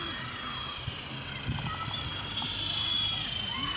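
Electric motors of an Esky Big Lama coaxial RC helicopter whining steadily in flight, with the pitch drifting slightly down and up.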